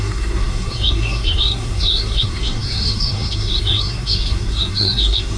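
A small songbird twittering faintly in a quick run of short chirps that sweep up and down in pitch, over a steady low hum.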